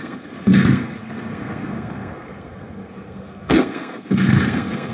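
A 500 gram consumer fireworks cake firing aerial shells: two shots about 3.7 seconds apart, each a sharp crack followed under a second later by a duller, longer bang.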